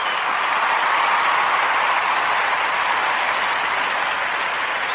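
Applause: a steady wash of many hands clapping, holding at an even level throughout.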